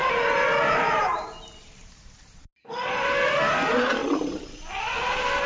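Elephant trumpeting: long, loud pitched calls. The first call fades out about a second in, the sound cuts out completely for a moment just before the middle, and then new calls start and run on.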